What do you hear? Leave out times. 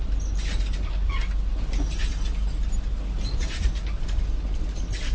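Plastic toy car-carrier truck pushed by hand across a tiled floor: a steady low rumble from its rolling wheels with scattered clicks and creaks of the plastic body and loaded toy cars.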